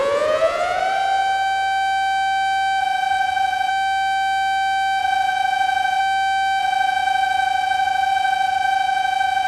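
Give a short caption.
Tracker 3001-120 emergency siren sounding its steady alert signal.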